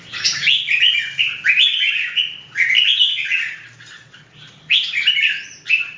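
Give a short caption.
Red-whiskered bulbuls singing.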